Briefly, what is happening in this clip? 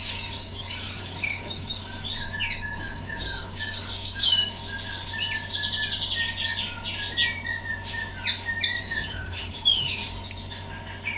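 Canary × common linnet hybrid nestlings begging while being fed soft food from a stick: many short, high chirps and squeaks, over a steady high, slowly wavering whistle.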